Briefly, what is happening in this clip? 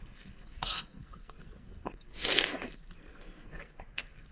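People eating soup noodles: chewing with small clicks throughout and a few loud slurps.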